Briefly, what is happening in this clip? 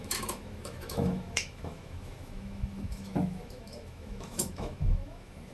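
Irregular light metallic clicks and taps from a 90-degree bolt latch being fitted to a wooden door: a screwdriver working its screw, and the latch bolt being handled and slid.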